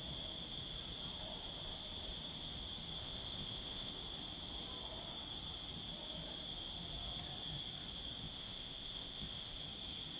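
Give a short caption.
Crickets trilling steadily, several high continuous trills layered together.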